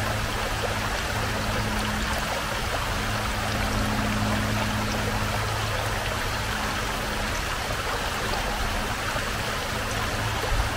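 Mountain stream flowing: a faint, steady rush of water.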